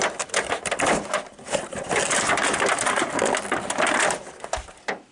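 Cardboard advent-calendar door being pried and torn open by hand, with dense crackling and rustling of card as the stuck contents are worked loose. The noise eases briefly near the end.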